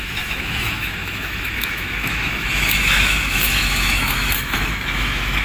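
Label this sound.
low rumble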